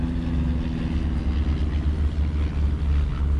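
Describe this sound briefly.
Mercruiser 7.4-litre V8 inboard engine of a Sea Ray Sundancer cruiser droning steadily under way, with water and wind rushing past the bow.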